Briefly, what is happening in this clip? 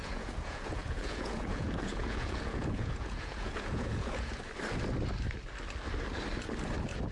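Wind buffeting the microphone: a loud, gusty low rumble that swells and eases irregularly.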